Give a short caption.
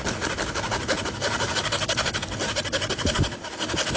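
Small hacksaw cutting through a bamboo stick with rapid back-and-forth strokes.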